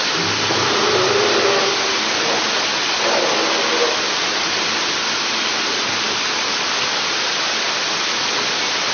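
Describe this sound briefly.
Steady rushing background noise, with a few dull knocks and bumps from a polar bear shifting its weight on a plastic drum.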